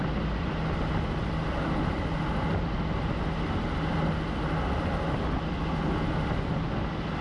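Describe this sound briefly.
Helicopter in flight: steady, loud engine and rotor noise with a constant low hum that does not change.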